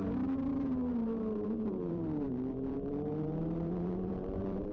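Sport motorcycle engine pulling away from a stop, its pitch sinking and then climbing again after a dip about two seconds in.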